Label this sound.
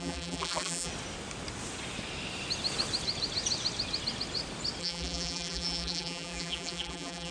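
songbird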